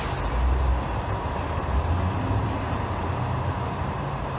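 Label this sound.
truck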